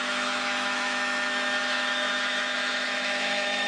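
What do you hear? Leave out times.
Electric Vario Ecureuil AS350 scale model helicopter running at a steady head speed.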